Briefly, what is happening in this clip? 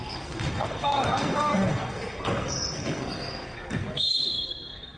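A basketball being dribbled and bouncing on a gym floor, with people talking in the background throughout.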